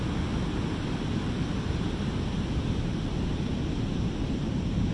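Pacific Ocean surf breaking along a sandy beach: a steady, even rumble of many waves with no single crash standing out, mixed with wind on the microphone.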